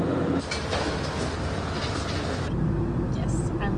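Steady cabin noise of an airliner in flight. About two and a half seconds in it gives way to the deeper road rumble inside a car.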